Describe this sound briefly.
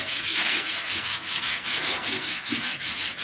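A chalkboard being wiped clean with a board duster.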